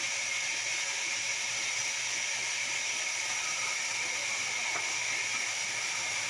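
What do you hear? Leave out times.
Large vertical band saw ripping a log lengthwise as it is fed through the blade: a loud, steady high-pitched whine over a hiss that holds without a break.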